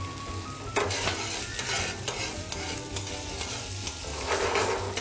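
Diced bacon pieces sizzling and crackling in hot olive oil in a black frying pan, while metal tongs stir and scrape them around the pan.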